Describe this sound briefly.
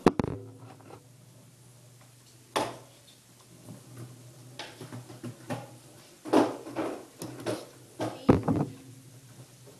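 Skateboard hitting a concrete floor and a plywood board: sharp clacks of tail pops, board slaps and landings at uneven intervals, with rolling between them.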